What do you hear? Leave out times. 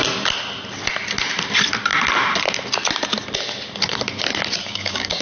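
Hands tearing open a mailing envelope and crumpling the packaging.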